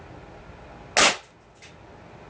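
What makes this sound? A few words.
air pistol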